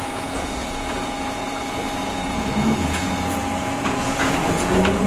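Gakunan Railway 7000-series electric railcar pulling away from a stop: the traction motors' whine rises in pitch from about two and a half seconds in over a steady running hum. A sharp click at the start and a few more clicks as the wheels begin to roll.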